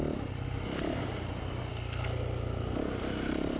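Dirt bike engine running as it is ridden over a rough trail, its pitch stepping up and down with the throttle. A few sharp clicks and rattles from the bike over the ground.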